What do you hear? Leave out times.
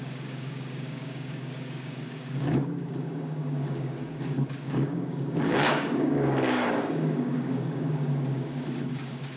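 Ford Mustang 3.8-litre V6 idling just after start-up.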